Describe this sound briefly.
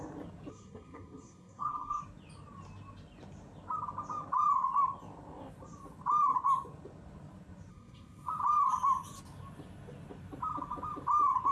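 Zebra dove (perkutut, local Javanese type) cooing.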